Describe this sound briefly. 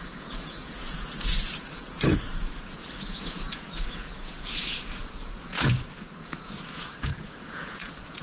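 Chopping with a blade on wood.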